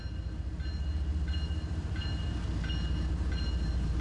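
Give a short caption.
CSX diesel freight locomotive's air horn sounding the grade-crossing signal: long, long, short, long, with the last blast the longest. Under it the approaching locomotive rumbles steadily, and a crossing bell rings faintly.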